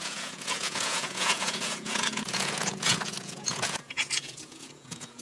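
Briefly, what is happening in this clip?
Scattered small clicks, taps and scrapes of objects being handled.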